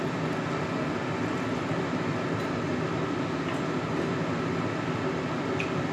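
Steady rushing kitchen noise over a wok of pork simmering in sauce, with a few faint clicks of a spatula as it is stirred.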